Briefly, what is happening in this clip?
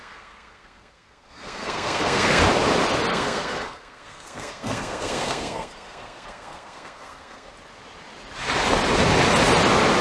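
Small waves breaking and washing up a shingle beach.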